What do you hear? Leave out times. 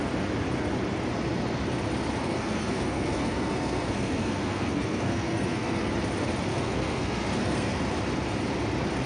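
Cessna 172's piston engine and propeller running steadily at reduced power, with rushing airflow, heard inside the cockpit during final approach and landing.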